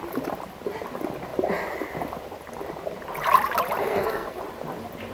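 Cave-pool water sloshing and splashing in small irregular bursts as someone moves through it, louder about three and a half seconds in.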